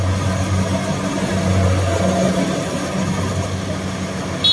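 Rice combine harvester's diesel engine running steadily as the machine works through the paddy, a low, even hum.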